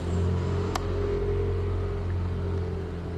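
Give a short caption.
GEPRC CineLog35 quadcopter, a ducted cinewhoop FPV drone, flying: its motors and propellers give a buzzing whine whose pitch swoops up and down with the throttle.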